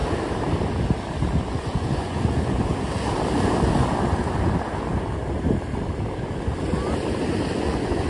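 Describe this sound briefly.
Small waves breaking and washing onto a pebbly shore, with wind rumbling on the microphone.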